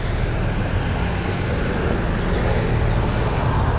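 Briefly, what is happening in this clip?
Steady low rumble of background noise at an even level.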